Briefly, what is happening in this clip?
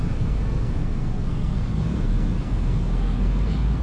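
Road and engine noise inside a moving car's cabin.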